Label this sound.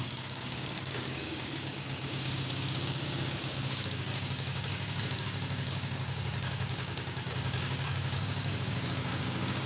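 motorcycle engine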